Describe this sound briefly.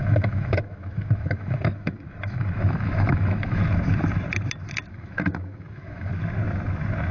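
Mountain bike on a rough dirt trail, heard through a camera mounted on the bike or rider.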